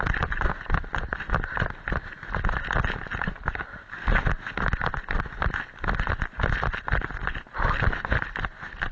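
Running footsteps of a trail runner going downhill on a dirt forest path strewn with leaves and stones: rapid, regular shoe impacts, heard through a chest-harness camera that jolts with each stride.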